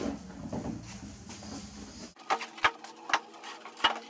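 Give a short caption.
Knocks, scrapes and clatter of a wooden two-by-four frame being set onto large PVC pipes.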